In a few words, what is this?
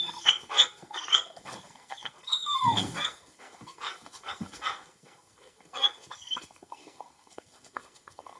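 dog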